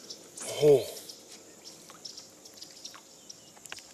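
A man's short, surprised "Oh" just under a second in, then faint outdoor quiet broken by a few light clicks.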